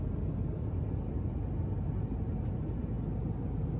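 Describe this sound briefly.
Steady cabin noise of an Airbus A330-300 in flight: an even, deep rush of airflow and engines, with a few faint clicks.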